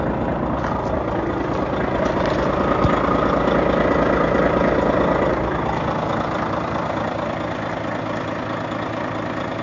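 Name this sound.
truck engine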